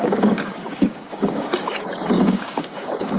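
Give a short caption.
A paddle knocking and splashing beside a small boat while a nylon floating gill net is paid out over the side, making irregular knocks and bursts of splashing and rustling.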